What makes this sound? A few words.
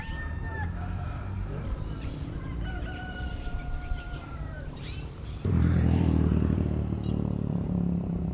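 rooster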